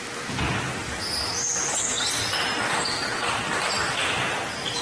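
Table tennis rally: the ball clicking off the rackets and the table in a quick run of light hits, with players' shoes squeaking on the hall floor.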